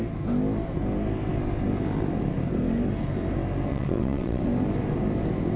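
2017 Honda Grom's single-cylinder 125 cc engine with its stock exhaust, revved hard right at the start and then run with the revs wavering up and down as it is held up on a wheelie.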